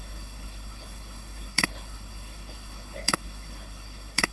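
Computer mouse clicks: three sharp clicks about a second apart, each a press followed at once by a fainter release click.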